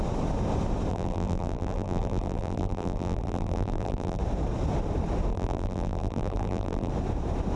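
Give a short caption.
Wind rushing steadily over a camera microphone on a vehicle travelling at highway speed, mixed with the low rumble of the vehicle and its tyres on the road.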